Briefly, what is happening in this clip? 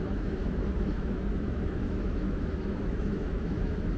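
Steady low vehicle rumble that keeps on evenly, with no distinct knocks or tones.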